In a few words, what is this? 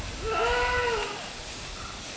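animal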